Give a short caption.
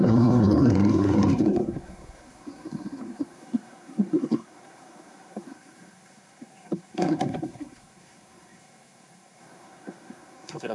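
Bench drill press motor running steadily while drilling through a 6 mm thick solid copper bar.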